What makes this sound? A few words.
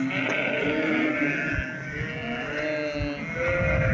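sheep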